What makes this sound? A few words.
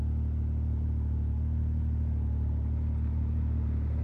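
UTV engine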